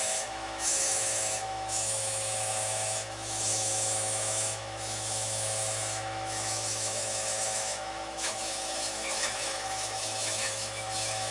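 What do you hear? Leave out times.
Small benchtop belt sander running while the fret-wire ends on a wooden ukulele neck are pressed against the belt, grinding the metal nubs flush with the sides of the neck. Over a steady motor hum.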